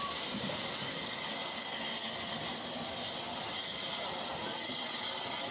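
Steady, loud hiss of steam escaping from standing steam locomotives.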